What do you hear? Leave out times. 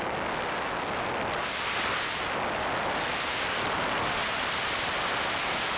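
Continuous loud wind rush over the microphone of an action camera on a flying FPV model plane, swelling and easing several times as the airflow changes.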